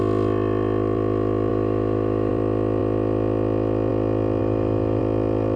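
Superflow MV-50 12-volt portable air compressor running steadily as it inflates a plugged trailer tire: an even, buzzing drone. It is louder and hissier for the first half second, then settles.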